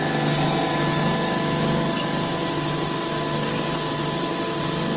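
Thread-rolling machine running while forming a trapezoidal screw spindle between oiled rolling dies: a steady hiss with a faint, even hum underneath.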